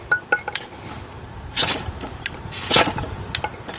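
Strike Force ferrocerium fire-starting rod scraped with its striker, throwing sparks: two short scrapes about a second apart, then a louder one right at the end. Small metal clicks come between the strokes as the tool is handled.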